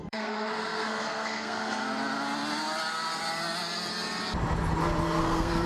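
Racing kart engines on track, their pitch rising and falling with the throttle. About four seconds in, the sound switches to a closer, rougher engine note with heavy wind rumble from an on-kart camera.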